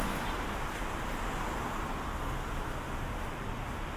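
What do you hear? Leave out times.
Steady city street traffic noise: a continuous low rumble and hiss of road vehicles, even throughout.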